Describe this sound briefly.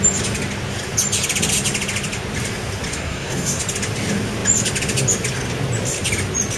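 Hummingbirds calling at a nectar feeder.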